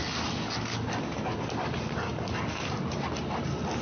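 A dog panting while chewing and mouthing a rubber toy, with irregular short clicks and crackles from its teeth on the toy.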